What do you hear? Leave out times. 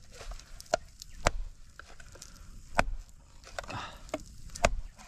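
Wood cooking fire with irregular sharp cracks and knocks as a long stick prods at it.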